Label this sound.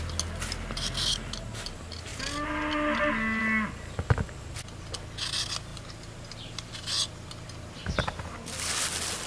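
cow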